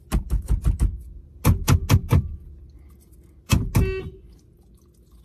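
Inside a parked car's cabin, two quick bursts of sharp knocks, four or five each, then one heavier thunk with a brief rattle after it.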